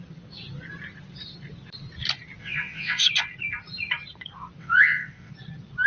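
Rose-ringed parakeet giving scattered short, high chirps and clicks, with two rising chirps in the second half.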